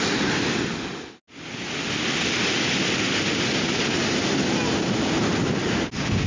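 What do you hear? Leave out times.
Ocean surf breaking and washing up on a sandy shore, a steady rushing noise.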